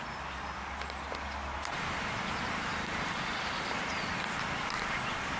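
Outdoor background noise with no clear call, and one sharp click about one and a half seconds in, after which the hiss is a little louder; a few fainter ticks come near the end.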